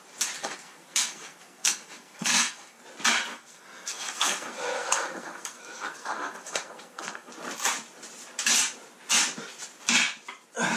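A man grunting and breathing hard, in short bursts about once a second, as he repeatedly leans on long-handled cable cutters biting into a steel lock. The jaws crunch through the lock as he works.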